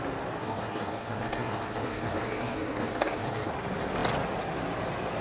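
Steady road and engine noise of a moving car heard from inside the cabin, with a few light clicks, swelling louder near the end.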